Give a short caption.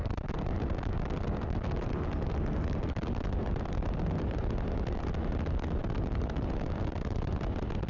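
Kymco KRV 180 TCS scooter's engine running under way.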